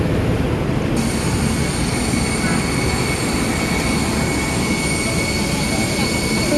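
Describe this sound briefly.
Steady apron noise from a parked jet airliner.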